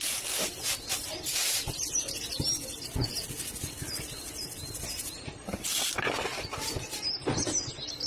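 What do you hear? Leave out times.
Dry rustling and crinkling in irregular bursts, with a few light clicks, as spice containers are handled and dried herbs and chilli flakes are shaken out.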